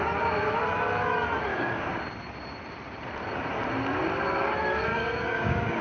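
The steel launching cradle under a tugboat grinds down the slipway rails, giving two long wavering metallic squeals that rise and then fall in pitch over a low rumble, with a few low knocks near the end.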